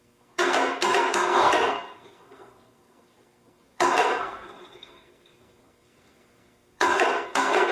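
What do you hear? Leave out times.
Metal-on-metal clanking and scraping as the heavy tool turret of a Tormach CNC lathe is worked into place on its mounting screws and slots. It comes in several separate bursts of clatter with a faint ringing.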